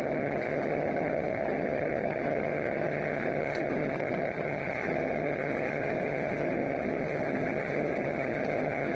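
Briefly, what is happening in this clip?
Steady wind rush and buffeting on a helmet-mounted camera's microphone while riding a road bike at racing speed.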